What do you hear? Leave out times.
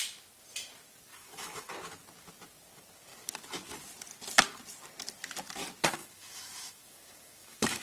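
A kitten's claws and paws scratching and knocking on a cardboard box: irregular taps and scrapes, a few of them sharp and loud.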